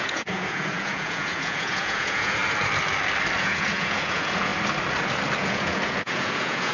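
Tri-ang model freight train running on the layout's track: a steady running noise of wheels and motor, a little louder from about one and a half seconds in, with two momentary drop-outs.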